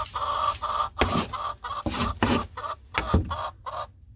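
Plastic scoop scraping and rustling through a bed of wood shavings in a series of short strokes, stopping about four seconds in.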